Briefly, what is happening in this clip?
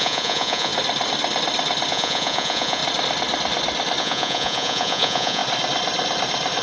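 Jensen Model 50 toy steam engine running steadily, with a fast, even beat of strokes and small mechanical clatter, its flywheel driving the dynamo that lights the bulb.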